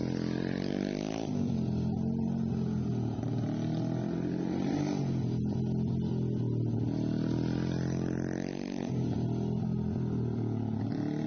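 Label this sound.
motorcycle engine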